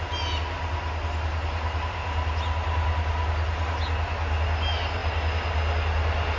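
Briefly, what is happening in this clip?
Distant diesel freight train led by an EMD SD70M-2 approaching, a low steady rumble that slowly grows louder. A few short bird chirps over it.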